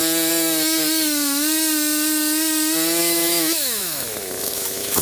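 Chainsaw engine running at high revs in a steady high note, then slowing about four seconds in, its pitch falling steeply. A single sharp click comes near the end.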